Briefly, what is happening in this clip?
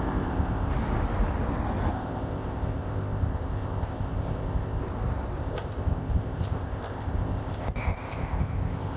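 City street traffic heard from a moving bicycle: a steady rush of car and road noise.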